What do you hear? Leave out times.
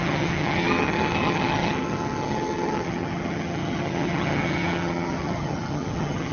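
Steady drone of a pressure-washing rig's engine running, with the hiss of the spray wand wetting the tile roof.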